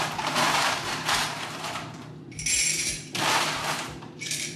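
Kitchenware being handled: a run of short rattling, clinking bursts, about six in five seconds.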